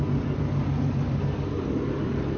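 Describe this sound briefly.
UTB 445 DT tractor's diesel engine running steadily under load, heard from inside the cab, as it drives a rear mulcher chopping corn stalks.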